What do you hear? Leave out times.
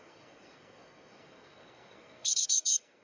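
Steady outdoor hiss with faint high bird calls here and there.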